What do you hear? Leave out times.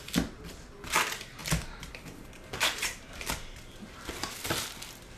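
Foil-wrapped trading-card packs being pulled from a cardboard hobby box and stacked, giving irregular rustles, crinkles and light cardboard scrapes.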